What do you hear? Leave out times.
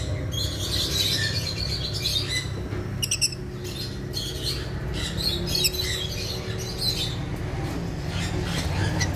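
African lovebird chicks calling: clusters of short, high-pitched raspy chirps and squawks that come and go throughout, over a steady low hum.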